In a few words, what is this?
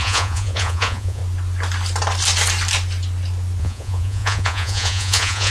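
book pages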